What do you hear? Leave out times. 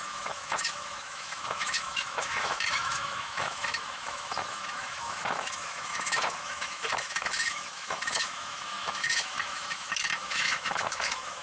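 Irregular clicks and knocks of a bar clamp and plywood panels being handled as a plywood cabinet box is clamped together, over a steady background hum.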